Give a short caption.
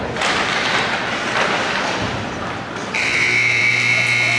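Hockey rink ambience of crowd and play.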